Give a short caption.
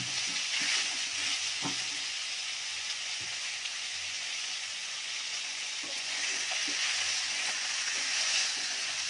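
Raw chicken thigh pieces sizzling steadily in hot oil with golden-fried shallots and garlic in a wok. A spatula stirs them, knocking and scraping against the pan a few times.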